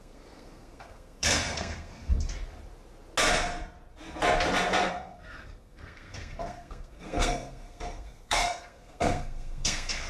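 About six sharp knocks and clacks, spaced a second or more apart, followed near the end by a rustling scrape: a steel CD drywall ceiling profile, its hanger bracket and a holding magnet being handled and set in place.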